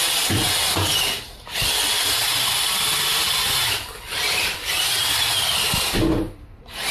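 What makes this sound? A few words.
RC truck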